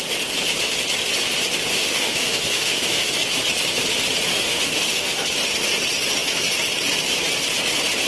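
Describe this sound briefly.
Heavy rain pouring down, a dense, steady hiss with no let-up.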